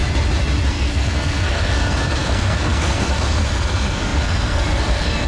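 Freight cars of a CSX manifest train, boxcars and tank cars, rolling past on steel wheels and rail. A steady, loud rumble, heaviest at the low end.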